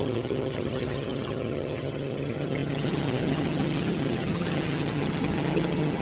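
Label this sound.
kayak water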